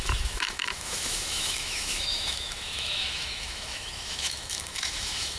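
Garden secateurs snipping through flower stems: a couple of sharp clicks about half a second in and another single snip near the end.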